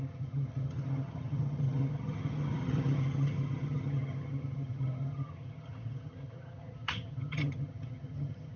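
A low steady hum, louder for the first few seconds and then easing. A few sharp plastic clicks come near the end as the pulse oximeter's battery cover is pried off.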